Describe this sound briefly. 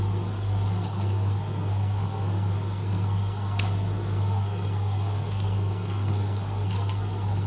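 Paper being folded and creased by hand: faint scattered crinkles and taps over a steady low hum.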